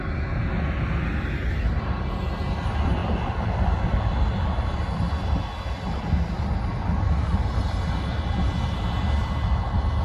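A single-engine turbine helicopter running on the ground before takeoff: a steady low rotor rumble with a fine rapid flutter and a thin high turbine whine.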